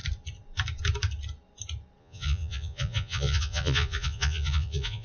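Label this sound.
keyboard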